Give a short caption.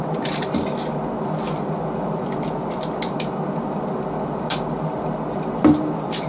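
Scattered light clicks and taps of small clear plastic parts and springs being handled and fitted into a model V8 engine kit's cylinder head, a handful of sharp clicks standing out, over a faint steady background hum.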